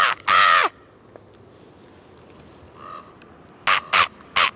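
A man yelling loud, drawn-out crow-like cawing calls: two long calls at the start, then three short sharp ones near the end.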